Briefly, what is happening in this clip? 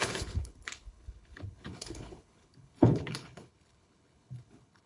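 Irregular knocks and thuds: a few light knocks.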